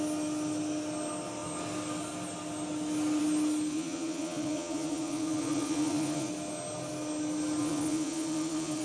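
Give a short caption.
A motor-driven machine running steadily: a constant hum with an airy rush over it that swells and eases slightly.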